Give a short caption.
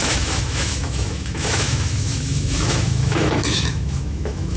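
Plastic parcel packaging being unwrapped by hand: a black plastic mailer and bubble wrap crinkling and rustling, with cardboard wrapping torn and pulled away.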